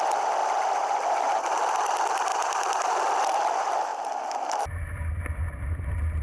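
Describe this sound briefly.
Wind and road noise on a bicycle-mounted GoPro camera's microphone while riding on asphalt.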